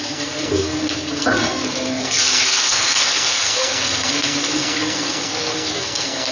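Hot oil sizzling in a kadai as a handful of radish-and-carrot pakora batter is dropped in to deep-fry. The sizzle swells sharply about two and a half seconds in, as the batter hits the oil, then settles back to steady bubbling.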